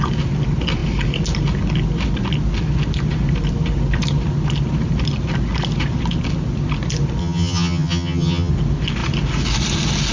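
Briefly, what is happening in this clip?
A person chewing and biting battered fried fish close to the microphone.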